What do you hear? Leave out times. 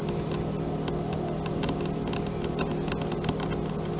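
Long fingernails tapping lightly and irregularly on bamboo, a scatter of small clicks over a steady low hum.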